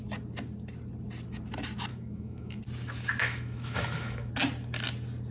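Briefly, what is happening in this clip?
Scissors snipping plastic packing ties and foam wrap off a bike frame: scattered clicks and short rustles.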